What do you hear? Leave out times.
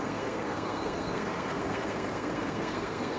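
Budd-built R32 subway car running out along the station platform and into the tunnel. Its traction motors and steel wheels on the rails make a steady, even running noise.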